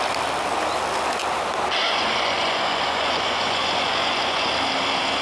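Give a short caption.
River water running over stones, a steady rushing hiss.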